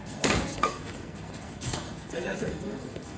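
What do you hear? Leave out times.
Badminton rally ending: a few sharp racket strikes on the shuttlecock.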